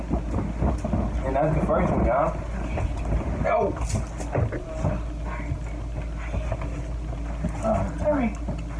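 Short bursts of low, unclear voices amid rustling and knocking handling noise close to the microphone as the filming phone is picked up and moved, over a steady low hum.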